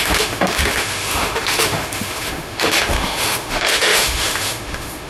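Plastic fork picking through pancit noodles in a styrofoam takeout box: a string of light clicks, scrapes and crackles, with a few sharper clicks.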